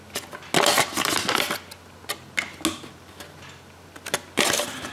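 Thin paper leaflet rustling and crackling in the hands as it is unfolded and turned over. There is a dense cluster of crackles about a second in and a shorter one near the end, with a few separate clicks between.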